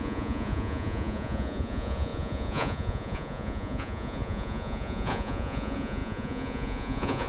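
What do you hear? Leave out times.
JCB 214 backhoe's diesel engine idling steadily, with four short sharp knocks over it.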